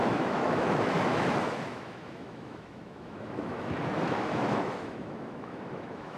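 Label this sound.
ocean waves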